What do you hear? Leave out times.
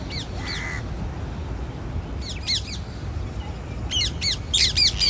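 A flock of green parakeets screeching from a treetop.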